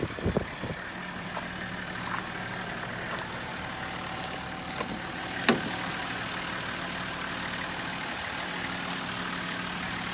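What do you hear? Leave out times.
Toyota Coaster's 1HZ 4.2-litre inline-six diesel idling steadily.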